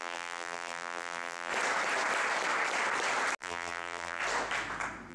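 Audience applauding, a dense steady clapping that fades away near the end, with a split-second dropout in the sound about three and a half seconds in.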